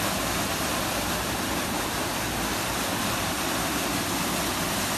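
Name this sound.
river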